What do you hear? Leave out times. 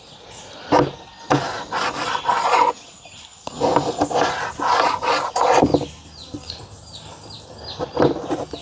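Kitchen knife cutting raw breadfruit into chips on a tabletop.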